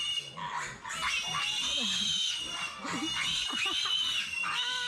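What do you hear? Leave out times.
Piglets squealing in distress, several at once, as they are caught and lifted by their hind legs. The squeals are long and high, overlap each other, and break only briefly.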